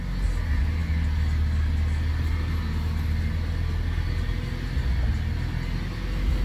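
Vehicle engine running steadily as the vehicle moves slowly: a low, even drone.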